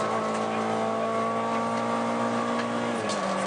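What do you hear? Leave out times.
Volkswagen Golf II GTI 16V's four-cylinder engine heard from inside the cabin at rally pace.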